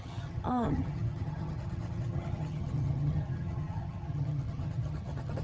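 Pencil scratching across paper as a mouth is sketched, with a brief vocal sound about a second in and a low hum underneath.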